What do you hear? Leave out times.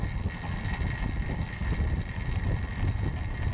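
Steady wind rush buffeting a bike-mounted camera's microphone at about 26 mph, over the continuous rolling noise of a track bicycle on the wooden velodrome boards, with a steady high whine.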